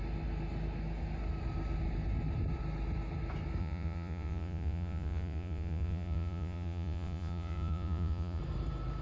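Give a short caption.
Tractor engine running steadily: a low hum with a few steady tones that holds the same pitch throughout.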